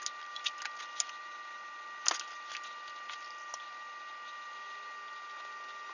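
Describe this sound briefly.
Oil-bonded casting sand being packed into a wooden flask with a wooden block: scattered soft taps and clicks.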